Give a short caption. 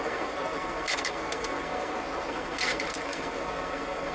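Light metallic clinks of a ring spanner and feeler gauge on the valve rocker arm adjusting screw and locknut while setting valve clearance on a Hino 260 Ti truck engine.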